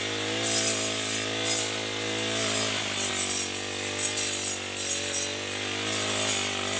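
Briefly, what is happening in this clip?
Backpack four-stroke brush cutter fitted with a round wood-cutting saw blade, running hard as the blade cuts through dense shrub stems. The engine pitch rises and sags again and again as the blade bites and frees, with a rattling, thrashing noise of cut vegetation over it.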